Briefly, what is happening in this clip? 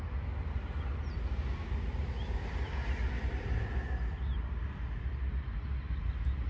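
Low, steady rumble of a Norfolk Southern diesel freight locomotive approaching from a distance.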